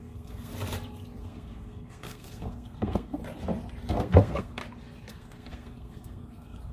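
Handling noises at a porcelain kitchen sink as a pair of kitchen shears is picked up: a few knocks and rustles, the loudest about four and a half seconds in, over a steady low hum.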